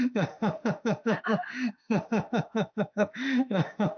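Deliberate, sustained laughter from a guided laughter exercise. It comes in fast "ha-ha" pulses, about five a second, broken by gasping in-breaths roughly every second and a half.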